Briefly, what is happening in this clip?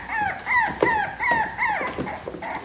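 Puppy yipping.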